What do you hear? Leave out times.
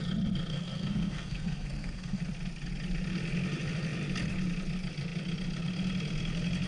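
Evinrude 4.5 hp two-stroke outboard motor running steadily as it pushes the boat along.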